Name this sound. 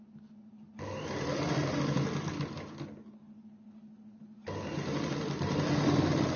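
sewing machine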